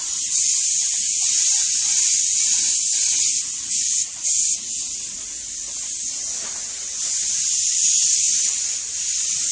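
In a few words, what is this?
spray gun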